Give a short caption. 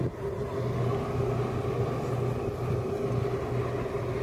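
Steady low mechanical drone, an engine or machine running at a constant speed, over a light wash of outdoor noise.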